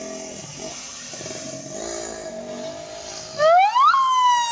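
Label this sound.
motorcycle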